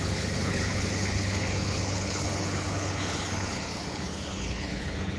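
A tractor's diesel engine running steadily with a low, even drone, easing a little about three and a half seconds in.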